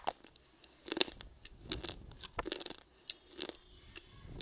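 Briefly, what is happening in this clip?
Biting and crunching a hard slate cube right at a clip-on microphone.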